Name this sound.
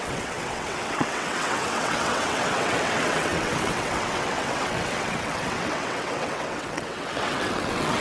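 sea surf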